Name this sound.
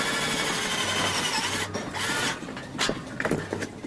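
power drill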